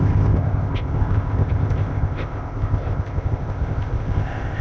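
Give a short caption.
Motorcycle engine running while ridden up a steep, rough trail.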